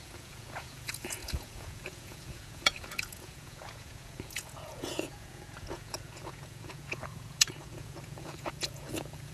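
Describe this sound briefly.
Close-miked chewing and biting of crunchy food, with many sharp crunches at irregular intervals over a steady low hum.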